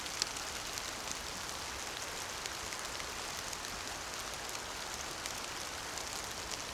Pačkėnai, Lithuania, rain in the forest
sitting in the forest. drizzle.
Utenos rajono savivaldybė, Utenos apskritis, Lietuva, 18 February 2020